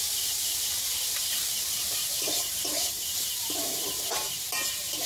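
Sliced onion, carrot and capsicum sizzling in oil in a kadai. From about two seconds in, a metal spatula scrapes and stirs through them, with two sharp knocks against the pan near the end.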